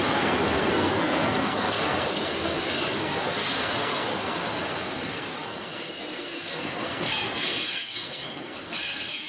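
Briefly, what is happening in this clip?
Double-stack intermodal container train rolling past at close range: a steady rumble of well cars.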